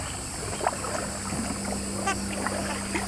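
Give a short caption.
Canoe and kayak paddles dipping and splashing in calm river water, with small knocks, over a steady background hum.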